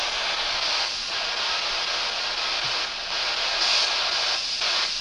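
Handheld spirit box radio sweeping through stations, giving a steady static hiss with short snatches of sound breaking through a few times.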